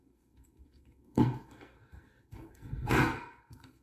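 Two sharp knocks of an airsoft AK and its side-mounted optic being handled and taken off on a wooden table, one about one and a half seconds in and a second, slightly longer clatter about three seconds in.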